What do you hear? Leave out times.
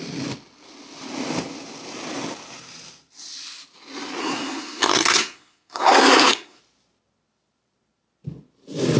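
A knife slicing down through a packed kinetic sand cake, cut after cut.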